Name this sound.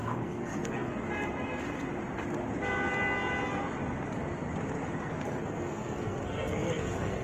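street traffic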